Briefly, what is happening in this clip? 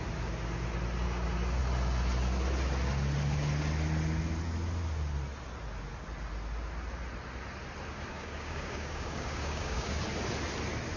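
Vehicles driving through floodwater on a road, their tyres throwing up rushing spray, with the low engine rumble of passing vans and a lorry.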